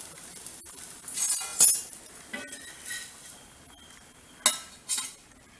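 A metal spatula scrapes under a rolled dosa on a cast-iron tawa, then clinks several times against a stainless steel plate as the dosa is slid onto it. The last sharp clink rings briefly.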